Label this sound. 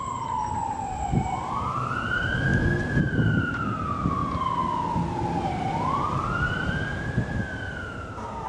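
fire truck siren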